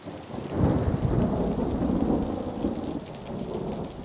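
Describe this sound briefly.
Steady rain.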